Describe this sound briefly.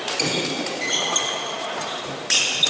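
Badminton rally: sharp racket-on-shuttlecock hits and short high squeaks of sneakers on a wooden court, ringing in a large hall.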